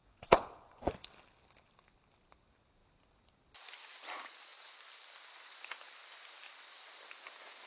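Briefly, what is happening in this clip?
Mechanical slingshot rifle being shot at a hanging glass bottle: scattered sharp clicks and snaps over a faint outdoor background.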